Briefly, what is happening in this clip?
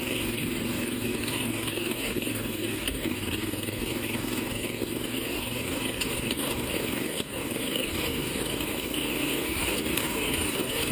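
Yamaha Super Ténéré parallel-twin motorcycle engine running under load on a dirt trail, its pitch rising and falling a little with the throttle, with clatter from the rough ground.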